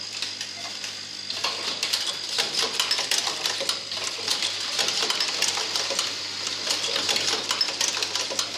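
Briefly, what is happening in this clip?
RJ connector pin-insertion assembly machine running: a steady low hum and a high steady tone under dense, rapid clicking and rattling of parts and mechanism.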